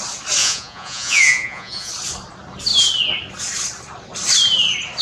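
High-pitched animal calls, each sliding quickly downward, about four of them a second or so apart.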